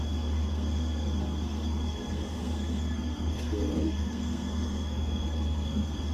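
Steady low rumbling hum with faint steady high tones above it: constant background machine or electrical noise in the room.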